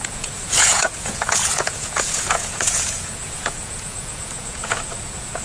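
A few faint rustles and sharp clicks from movement close by, most of them bunched together in the middle, over a faint steady high-pitched tone.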